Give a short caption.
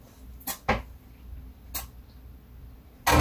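Kitchen handling sounds while making a sandwich: a few light taps and clicks.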